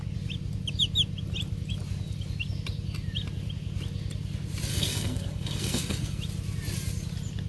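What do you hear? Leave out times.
Chickens and chicks peeping with many short, high chirps scattered throughout, over a steady low hum.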